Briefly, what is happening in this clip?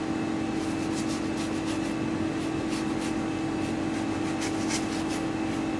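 Serrated knife sawing through a sheet of baked ladyfinger sponge on a wooden board.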